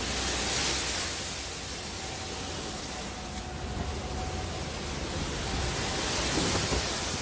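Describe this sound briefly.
Seawater surging and sloshing across an enclosed ship's deck over a steady low rumble.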